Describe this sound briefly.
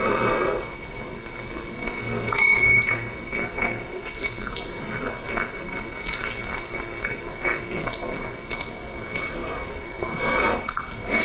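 Close-miked chewing of soft pasta with peas in béchamel sauce: wet mouth sounds and small clicks throughout.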